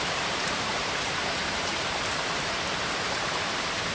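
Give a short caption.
Steady rain falling, an even hiss of drops at a constant level throughout.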